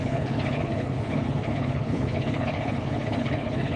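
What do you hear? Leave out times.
Steady low drone of a boat's engine running at a constant speed, unchanging throughout.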